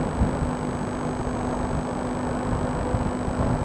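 Steady background noise: a low rumble and hiss with a faint steady hum, unchanging, with no distinct events.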